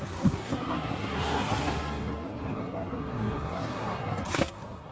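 A vehicle passing on the road, its tyre and engine noise swelling and then fading, with a short knock near the end.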